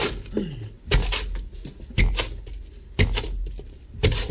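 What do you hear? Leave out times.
Hammer blows breaking out the foam packed under a fibreglass boat's dash.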